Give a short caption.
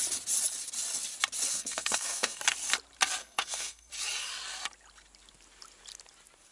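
Close rubbing and scraping handling noise as an angler hooks a roach on a long pole rod and swings it out of the water.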